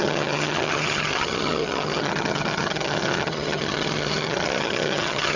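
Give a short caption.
Cordless drill boring through thick wood with a long bit, after a few short starts, the motor whine wavering as it labours under load.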